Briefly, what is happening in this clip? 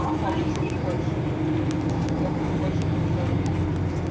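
Mercedes-Benz Citaro C2 hybrid city bus idling at a stop, a steady low engine hum that holds even through the whole stretch.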